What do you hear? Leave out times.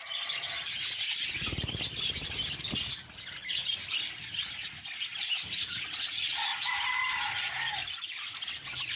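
A flock of budgerigars chattering and chirping, with wings flapping and splashing as birds bathe in a shallow tray of water. Louder chirps stand out several times over the steady chatter.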